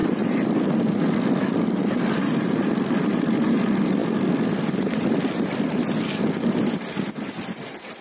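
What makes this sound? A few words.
wind noise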